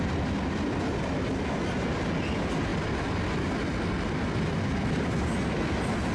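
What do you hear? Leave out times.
Loaded steel-coil freight wagons rolling past at speed: steady rumble and clickety-clack of wheels on rail joints.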